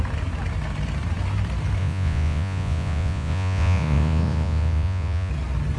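V8 engine of a C3 Corvette Stingray rumbling at low speed as the car rolls past, with a short rev about three and a half seconds in.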